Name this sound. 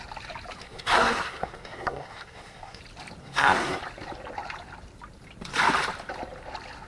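pouring water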